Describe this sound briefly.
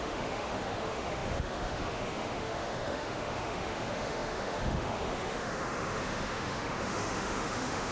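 Fast tailwater rushing and churning below a dam spillway, a steady wash of water noise, with wind buffeting the microphone in low gusts.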